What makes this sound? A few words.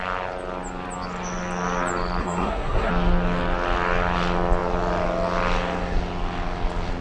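airplane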